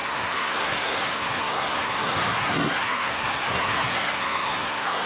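Steady hiss of rain falling, swelling a little through the middle, with low gusts of wind buffeting the microphone.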